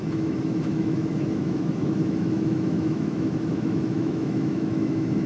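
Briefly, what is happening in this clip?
Boeing 747-400's jet engines during the climb-out after takeoff, heard from inside the cabin over the wing: a steady low drone with a held hum tone.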